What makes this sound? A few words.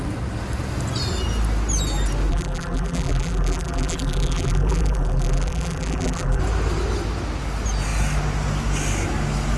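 traffic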